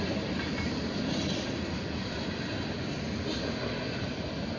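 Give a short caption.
Freight cars of a long train rolling past at close range: a steady rumble of steel wheels on the rails, with clacking as the wheels cross rail joints.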